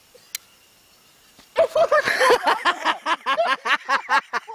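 Loud, rapid laughter breaks out about two seconds in, a quick run of short 'ha' bursts, after a single light click about half a second in.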